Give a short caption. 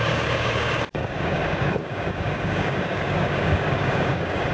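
A 1990 JCB 1700B backhoe's Perkins four-cylinder diesel engine running steadily.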